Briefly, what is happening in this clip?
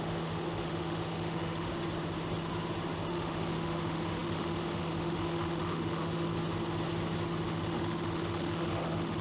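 PKP SU42 diesel locomotive drawing slowly into the station with a train of double-deck coaches, its diesel engine running with a steady low hum that grows gradually louder as it approaches.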